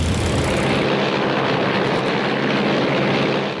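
Piston engine of a light propeller aircraft droning steadily in flight, with a low hum and a rough, even texture. It dips briefly near the end.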